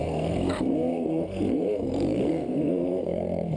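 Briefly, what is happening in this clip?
Enduro dirt bike engine revving hard, its pitch climbing and dropping again and again through the gears, heard through a helmet-mounted camera with wind noise.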